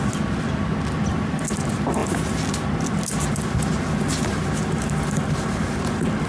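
A puppy's claws pattering and scratching on a wooden floor and a fabric sheet as it scrambles and pounces after a cat-teaser toy, an irregular scatter of light clicks and rustles.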